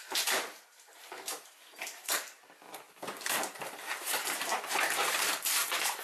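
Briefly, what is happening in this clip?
Cardboard shipping box being ripped open and handled.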